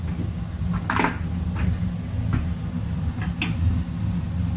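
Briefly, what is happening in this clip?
Fenugreek seeds frying in hot oil in a pot: a few sharp pops and crackles.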